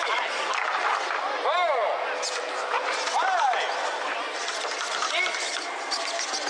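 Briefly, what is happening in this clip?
Small humanoid fighting robots' servo motors whining in short glides that rise and fall in pitch, several times, among light clicks and clatter from their moving limbs and feet. Background chatter runs throughout.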